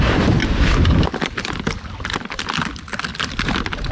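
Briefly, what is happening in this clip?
Wind buffeting the microphone.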